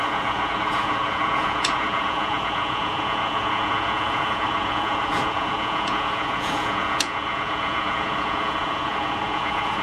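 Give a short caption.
Square-shank carbide turning tool cutting into the face of a wooden disc spinning on a Laguna Revo 12/16 wood lathe: a steady scraping cut over the running lathe as a recess is hollowed out.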